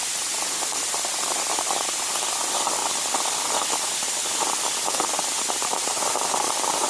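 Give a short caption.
Small wood fire crackling with many faint pops as the kindling in the top of a split-log Swedish torch catches, growing steadily louder.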